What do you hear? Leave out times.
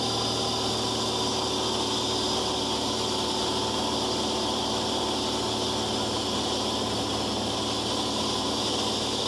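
Cabin noise of a Velocity S-FG in cruise flight: its 180 hp engine and propeller droning steadily at constant power, over the even hiss of air rushing past the airframe.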